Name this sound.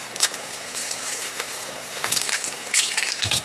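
clothing rustle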